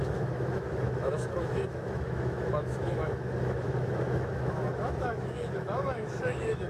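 Car cabin at highway cruising speed, about 120–130 km/h: a steady drone of engine and tyres on a wet road, with a low constant hum.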